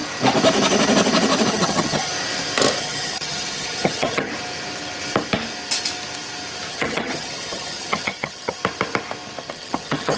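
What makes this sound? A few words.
woodworking tools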